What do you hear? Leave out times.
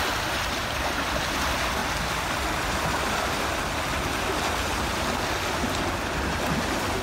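Steady wash of small waves on a rocky shoreline, with a low rumble of light wind on the microphone.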